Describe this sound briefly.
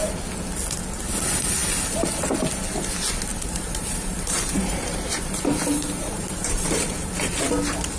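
Shashlik sizzling in a wire grill basket over hot charcoal, with a steady hiss and irregular crackles and pops from the coals.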